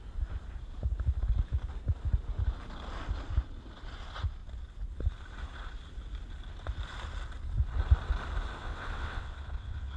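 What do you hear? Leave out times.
Wind buffeting the camera's microphone in irregular low gusts, over a steady hiss and scrape of a ride sliding fast down a groomed snow slope.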